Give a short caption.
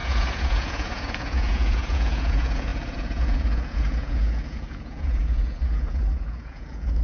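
Gusty wind buffeting the microphone in irregular low rumbles, over a Maruti Suzuki Brezza compact SUV moving slowly on a dirt road.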